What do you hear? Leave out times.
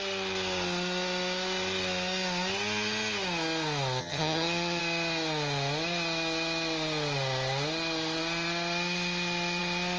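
Gas chainsaw running at full throttle through wood, its pitch dipping and recovering several times as the chain bogs under load in the cut.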